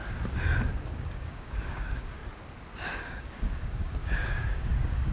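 Mountain bike rolling down a rough, wet trail, heard from a handlebar-mounted camera: a heavy rumble of tyres, rattle and wind. Short high squeals repeat about once a second, likely the disc brakes squealing as they are dabbed in the wet.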